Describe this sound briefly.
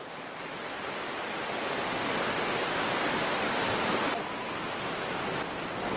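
Ocean surf washing and breaking over rocks: a steady rushing noise that swells and eases, with some wind on the microphone.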